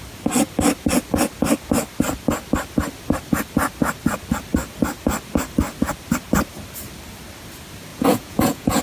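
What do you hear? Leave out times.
Graphite pencil sketching on paper.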